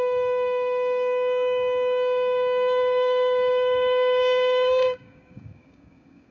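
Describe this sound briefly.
A shofar (curved horn) is blown in three blasts. The first is short and wavering.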